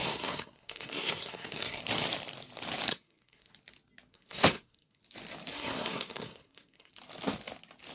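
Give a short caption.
Plastic grocery packaging crinkling in several bouts as bagged items are handled and moved.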